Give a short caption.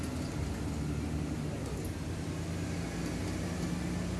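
LiAZ-5293.60 city bus under way, heard from inside the passenger cabin: the engine and drivetrain run with a steady hum and a whine that slowly rises and falls in pitch. Short rattles and clicks come now and then.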